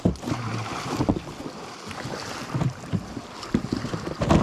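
Irregular knocks and thumps of gear being handled on a plastic sit-on-top kayak, as its deck hatch lid is swung shut, with a loud cluster of knocks near the end, over wind on the microphone.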